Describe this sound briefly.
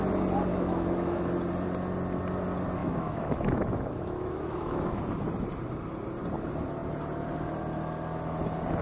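Motor vehicle engine running.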